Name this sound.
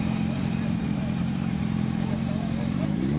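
motorcycle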